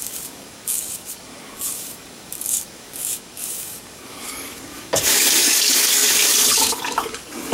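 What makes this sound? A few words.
water tap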